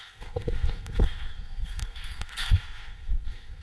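Handling noise from the recording camera being picked up and moved: rubbing and dull thumps on its microphone, with the strongest thumps a little over a second in and near three seconds.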